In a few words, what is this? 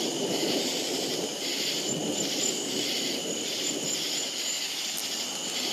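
insects, thunderstorm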